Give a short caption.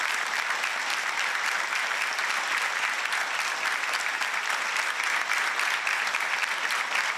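Steady applause: many hands clapping in a dense, unbroken patter that starts suddenly and keeps an even level throughout.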